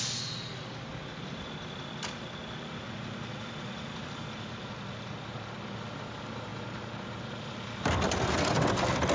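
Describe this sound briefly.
Mack LR garbage truck with a McNeilus rear-loader body.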